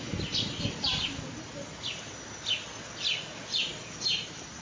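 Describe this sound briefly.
A small bird chirping over and over.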